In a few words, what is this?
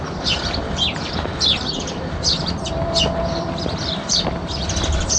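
bird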